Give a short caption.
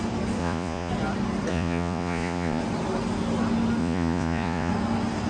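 Food court ambience: a steady low hum, with scattered faint voices of diners nearby.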